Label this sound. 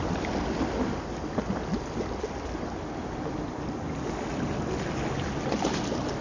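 ocean waves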